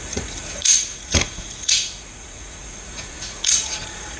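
Piscifun Torrent baitcasting reel being worked by hand: three separate sharp clicks from its mechanism, with a duller knock between the first two.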